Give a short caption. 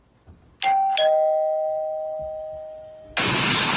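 Two-note ding-dong doorbell chime.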